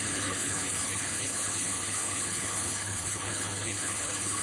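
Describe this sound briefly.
Belt sander driven by an 8-inch, 1 horsepower bench grinder, running steadily with a dust extractor drawing air from the belt.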